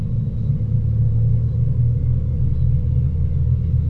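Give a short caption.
Steady low engine and road rumble inside the cabin of a Mercedes ML350 4matic climbing a mountain road.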